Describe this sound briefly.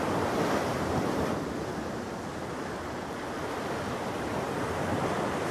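Water washing and lapping at the surface right at the microphone, with some wind noise.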